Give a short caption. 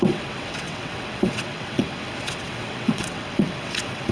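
A banana being sliced by hand with a kitchen knife, the slices dropping into a dish.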